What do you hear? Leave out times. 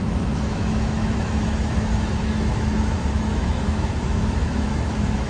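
Boeing 717's twin Rolls-Royce BR715 turbofans: a steady hum and rumble.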